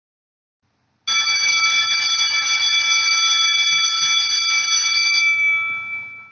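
School handbell ringing continuously: a bright metallic ringing that starts about half a second in, holds steady for about four seconds, then fades away near the end.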